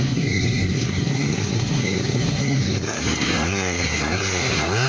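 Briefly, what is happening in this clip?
Small two-stroke brush cutter engine (UP220) running just after being started.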